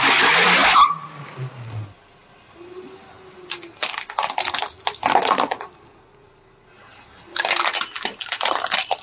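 Car tyre rolling over and crushing plastic objects: a dense crunch starting just after the beginning and lasting about a second, then two runs of sharp cracks and snaps, around three and a half to five and a half seconds in and again from about seven and a half seconds in.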